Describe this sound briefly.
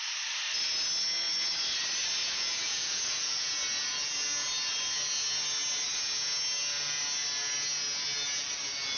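Angle grinder cutting and grinding steel at the wheel hub, trimming the brake dust shield to clear a big brake kit's larger disc.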